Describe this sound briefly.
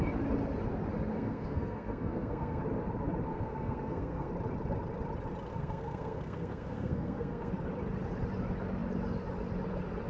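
Steady road noise heard while moving along a city avenue: wind buffeting the microphone over a low, even engine hum and passing traffic.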